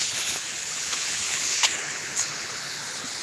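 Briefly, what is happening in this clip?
Steady rushing hiss of outdoor ambience by the barrage.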